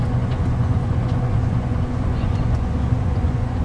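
A steady low mechanical hum with a faint steady tone running through it, unchanging throughout.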